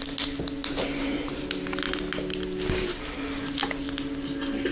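Snow crab leg shells cracked and snapped apart by hand: a run of irregular sharp crunches and cracks, with faint steady low tones underneath.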